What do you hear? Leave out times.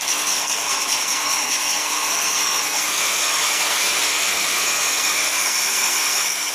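Large bandsaw running and ripping a bark-covered log lengthwise, a steady mechanical cutting sound with a high whine.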